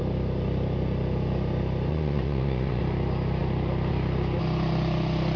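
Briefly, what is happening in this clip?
An engine running steadily at an even speed.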